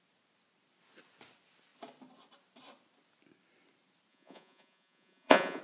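The plastic catch on the side access panel of a Clarke MIG 160EN welder being handled, with a few light clicks and rubs. Near the end comes one sharp, loud clack as the catch lets go and the panel opens.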